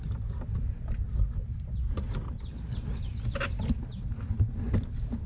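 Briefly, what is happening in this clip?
Steady low rumble of wind buffeting the microphone, broken by scattered clicks and knocks of fishing gear being handled on a plastic kayak.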